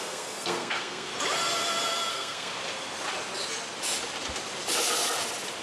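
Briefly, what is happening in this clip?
Motorcycle assembly-line noise: repeated bursts of compressed-air hiss from pneumatic tools.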